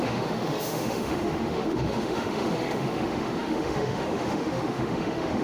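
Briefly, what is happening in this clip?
R142A subway train running, a steady rumble of wheels on track.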